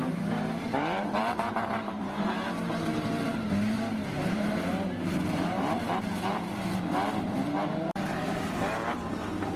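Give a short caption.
Several old car engines revving hard and falling back as battered race cars slide and spin their wheels on a muddy track.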